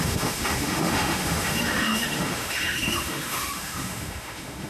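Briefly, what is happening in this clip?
Hunslet Austerity saddle-tank steam locomotive No. 198 pulling a train out of a station.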